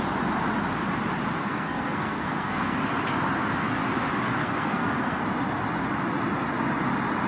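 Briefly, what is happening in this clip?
Road traffic noise: a steady wash of vehicles passing on the street.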